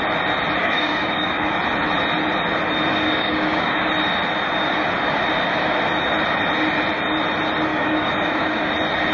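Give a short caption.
McDonnell Douglas MD-11 airliner's three jet engines running at taxi power: a steady rush of jet noise with a held high whine and a lower hum that comes and goes.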